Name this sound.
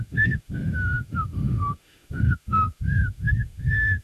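whistling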